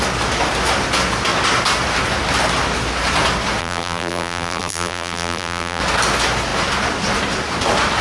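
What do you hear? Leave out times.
Scattered light clicks and taps from metal engine parts being handled on the crankshaft and connecting rods in a VW engine case, over a steady hiss.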